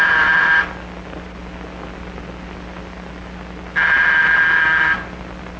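Electric doorbell ringing twice, each ring a steady buzzing tone lasting a second or more, with a pause of about three seconds between them.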